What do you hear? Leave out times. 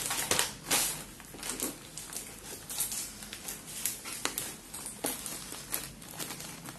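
Plastic courier mailer bag crinkling as it is handled and cut open with scissors, with irregular short crackles throughout.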